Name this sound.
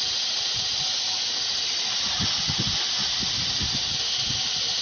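belt grinder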